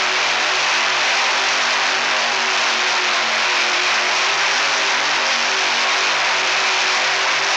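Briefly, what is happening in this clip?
Monster truck's supercharged V8 held at high revs while the truck spins donuts, loud and continuous.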